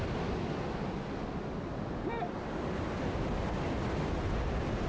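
Surf washing up the beach with wind buffeting the microphone, a steady rushing noise throughout; a brief voice call about two seconds in.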